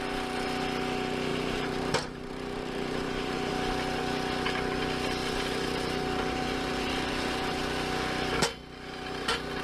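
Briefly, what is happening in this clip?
Engine of a RuggedMade 322 gas-powered hydraulic log splitter running steadily while the wedge drives through a round of firewood, the wood cracking and splintering as it splits.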